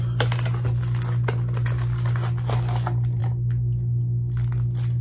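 Small cardboard blind box being opened and a keychain charm in a clear plastic bag pulled out and handled: scattered crinkles and small clicks of plastic and cardboard over a steady low hum.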